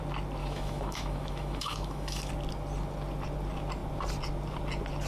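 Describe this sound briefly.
Close-miked chewing and biting: a man eating a Kanzler sausage, with wet mouth clicks and smacks scattered throughout.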